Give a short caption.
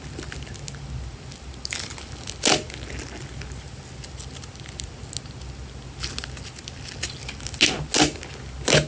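Hands kneading and stretching glossy slime: sticky, crackling slime sounds with irregular sharp pops.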